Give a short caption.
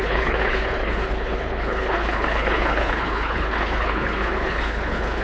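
Steady street traffic noise with a vehicle engine running nearby, a constant low hum under a deep rumble.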